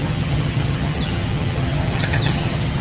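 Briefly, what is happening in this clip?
Steady low rumble of outdoor background noise.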